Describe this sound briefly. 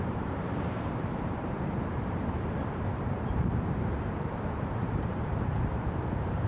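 Steady road traffic noise: a continuous wash of passing vehicles.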